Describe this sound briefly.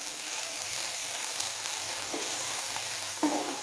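Onions frying in oil in a wide pan, a steady sizzle with an occasional scrape of the spatula.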